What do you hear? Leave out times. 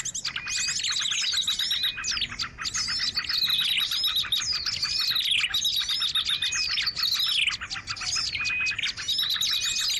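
Bird-lure (suara pikat) recording of several small songbirds calling over one another: a dense, continuous run of high chirps, rapid trills and repeated falling whistles.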